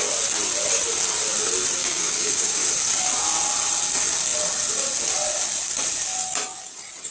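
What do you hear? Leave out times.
Chopped vegetables frying in hot oil in a nonstick pan, with a steady sizzle while a spatula stirs them, its edge clicking and scraping against the pan now and then.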